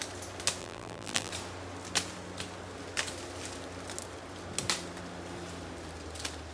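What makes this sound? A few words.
machete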